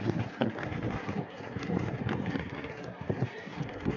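Bicycle rolling over cracked asphalt, its frame and parts rattling in irregular clicks, with wind noise on the microphone.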